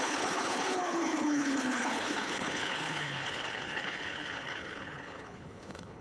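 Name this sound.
blender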